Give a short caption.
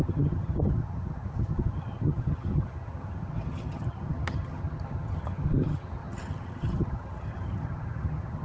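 Low wind rumble on the microphone.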